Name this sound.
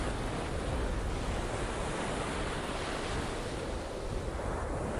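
ocean waves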